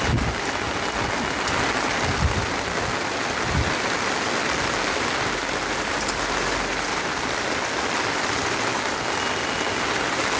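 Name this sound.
rain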